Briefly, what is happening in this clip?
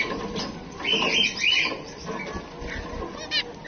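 A colony of Bengalese finches chirping, a steady stream of short, high calls overlapping from several birds, with bursts of wing flapping.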